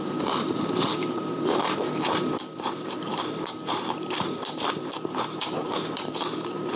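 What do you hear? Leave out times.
A person chewing and biting crunchy food close to the microphone.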